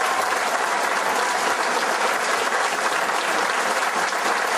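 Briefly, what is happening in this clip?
An audience applauding: many hands clapping at once in a steady, dense patter that holds at the same level without a break.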